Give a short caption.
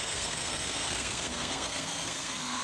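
Modified pulling tractor running flat out as it drags the weight-transfer sled down the track, its engine pitch wavering up and down.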